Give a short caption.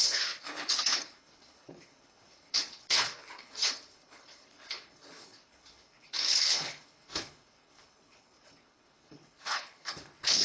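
A bottle cap clicking and skittering across a bathtub floor as a kitten bats it, in irregular bursts of rattling taps with short quiet pauses between.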